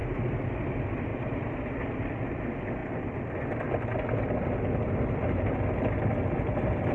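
Automatic car wash working over the car, heard from inside the closed cabin: a steady rushing wash of water and machinery over a low rumble, growing slightly louder in the second half.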